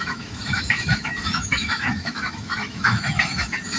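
Wagons of a container freight train rolling past, their wheels and running gear clattering and grinding in quick, uneven bursts.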